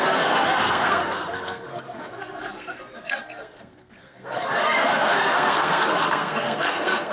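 Studio audience laughing in two waves: a loud burst at the start that fades over about two seconds, then a second swell of laughter beginning about four and a half seconds in.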